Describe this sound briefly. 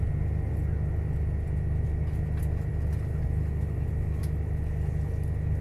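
Steady low rumble of a Tilt Train heard from inside the passenger carriage while it runs at speed, with a constant high whine and a few faint clicks.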